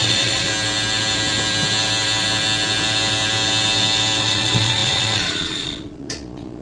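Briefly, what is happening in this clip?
Small electric motor of a toy washing machine turning its drum with a steady whine.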